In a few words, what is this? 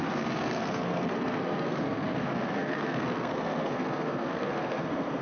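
helicopter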